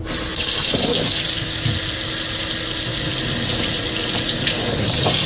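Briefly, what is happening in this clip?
Water from a sink tap running and splashing onto a whetstone and its holder, in two long stretches.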